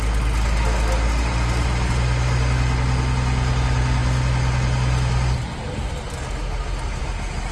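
Diesel engine of an M1078 LMTV military truck heard from inside the cab as it drives slowly, a loud steady low drone. Its note rises slightly about one and a half seconds in, then the drone drops away sharply about five and a half seconds in, leaving a quieter, rougher running sound.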